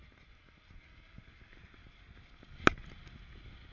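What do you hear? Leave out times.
Wind rush and rolling noise from a mountain bike descending a paved road, as picked up by a camera on the rider, building up as the bike gathers speed.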